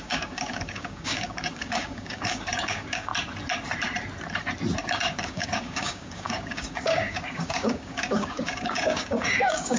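Saint Bernard puppies lapping at the metal drinking tube of a hanging water bottle: a fast, irregular run of small clicks and ticks as their tongues work the spout.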